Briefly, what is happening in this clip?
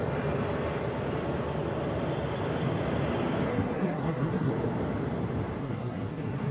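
Passenger coaches of a departing train rolling past at low speed, with a steady rumble of wheels on the rails.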